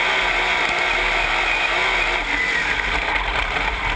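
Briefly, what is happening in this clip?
Dirt late model race car's V8 engine at racing speed, heard from inside the cockpit. It runs loud and hard, its pitch dipping and climbing back again several times as the car goes through the corners.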